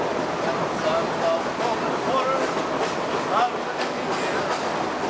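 Excursion train rolling along the track, a steady rumble and clatter from the open car. A wavering tune from a man playing harmonica and acoustic guitar runs over it.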